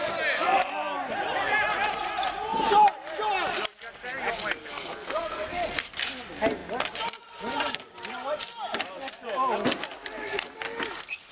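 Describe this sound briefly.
Players' voices calling out on an outdoor street hockey rink, with frequent sharp clacks of hockey sticks and ball on the pavement and boards scattered throughout.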